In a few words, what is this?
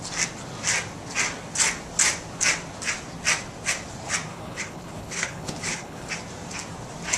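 dog brushing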